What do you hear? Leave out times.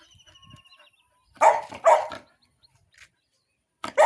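Golden retriever puppy barking to get its rubber toy spider back.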